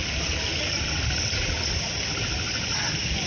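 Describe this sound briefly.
Outdoor ambience after rain: a steady high-pitched insect chorus, with a few short chirps and an uneven low rumble underneath.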